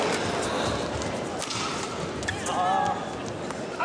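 Badminton racket striking the shuttlecock during a rally: one sharp hit about one and a half seconds in, with fainter hits before and after it, over a steady arena hum. A brief wavering squeak sounds near the three-second mark.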